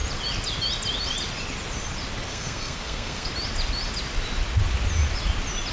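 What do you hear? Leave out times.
Small birds chirping and trilling in short repeated phrases over a faint steady hiss, with a few low rumbles of wind or handling on the microphone.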